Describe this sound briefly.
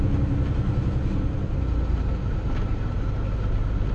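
Snow-removal plow truck driving, its engine and road noise heard from inside the cab as a steady low rumble.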